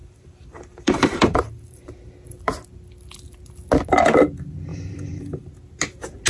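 Plastic snap-lock lid handled and lifted off a glass food container, then a plastic fork scraping and tipping pasta out of the glass dish into a paper bowl. Scattered knocks and clatter, the loudest about three and a half seconds in, and a few sharp clicks near the end.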